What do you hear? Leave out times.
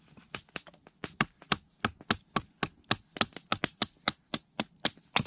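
Batoning: a wooden branch knocking the spine of a knife down through a small stick to split it.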